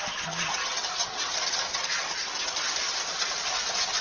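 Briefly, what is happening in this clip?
Garden hose spraying water into the inside of a grill-smoker, a steady hiss of water spattering on the grill, rinsing out the oven cleaner and grime.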